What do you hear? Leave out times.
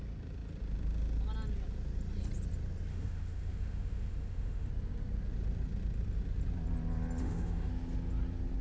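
Car cabin noise while driving on a wet road.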